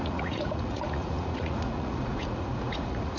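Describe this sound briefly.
Engine coolant being poured from a jug into a radiator fill funnel: a steady trickling pour with many small irregular splashes.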